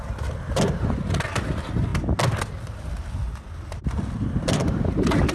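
Skateboard wheels rolling on smooth concrete with a steady low rumble, and several sharp clacks of the board striking the ground.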